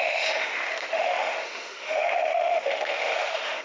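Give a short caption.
Mouth-made eating noises to go with a toy bear biting a plush lamb.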